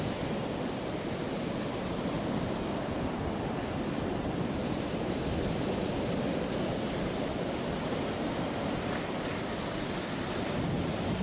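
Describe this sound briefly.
Surf breaking and washing up a sandy beach, with strong wind buffeting the microphone in a steady low rumble.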